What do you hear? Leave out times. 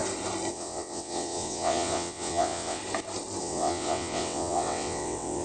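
Minced garlic sizzling in hot oil in a nonstick frying pan, stirred with a wooden spoon that scrapes across the pan in repeated strokes.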